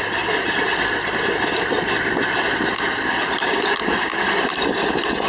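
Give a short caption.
Car driving, heard from inside the cabin: a steady run of road and engine noise.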